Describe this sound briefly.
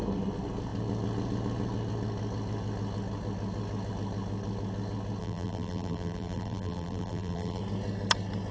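Cold start of a 1998 Dodge Durango's custom-built 5.9-litre V8, heard at the exhaust.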